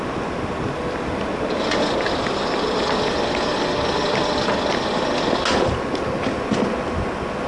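Distant ICE train running in over the station's curved tracks: a steady rumble, with a faint high whine from about two seconds in. A sharp click comes just before six seconds, and a couple of smaller ones a second later.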